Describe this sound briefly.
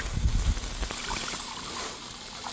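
Canned chicken stock being poured into a glass measuring cup, a steady trickle of liquid.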